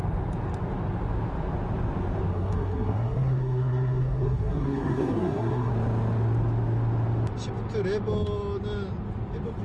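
Range Rover Evoque's 2.0-litre Ingenium turbodiesel heard from inside the cabin, revving higher as paddle-shift downshifts drop its nine-speed automatic from seventh to fourth gear and the car accelerates. Its pitch steps up about three seconds in. A man's voice comes in near the end.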